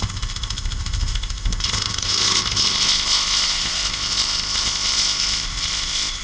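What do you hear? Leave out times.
ATV and side-by-side engines running at low speed on a dirt trail, with scattered knocks and rattles.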